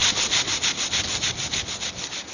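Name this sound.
brush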